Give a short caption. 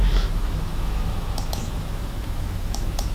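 Computer mouse clicking: about a dozen sharp, separate clicks, several in quick pairs, over a low steady hum.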